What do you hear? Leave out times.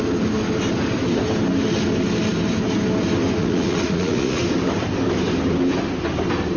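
Freight train of tank cars rolling past.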